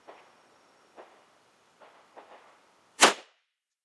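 A single shot from a Zastava M70 NPAP AK-pattern rifle in 7.62×39 mm, a sharp crack about three seconds in that cuts off abruptly, preceded by a few faint clicks.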